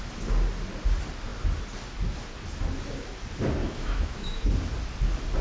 corridors, Nanzenji zen garden, Kyoto - dim lights, windows wide open
gardens sonority
wooden floor, steps, murmur of people, bamboo tube ... and distorted microphones connection
Kyōto-fu, Japan